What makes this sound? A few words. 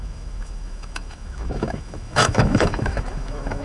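car door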